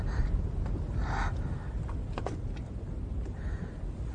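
A young woman gasping and breathing hard, a few sharp breaths a second or more apart, over a low steady rumble.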